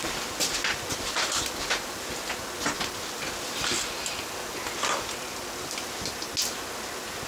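Wood fire crackling in a clay stove under a pan of heating oil: scattered faint clicks and pops over low steady background noise.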